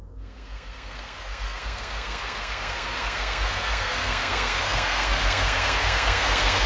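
Steady rain-like hiss fading in about half a second in and growing gradually louder, with a low rumble underneath.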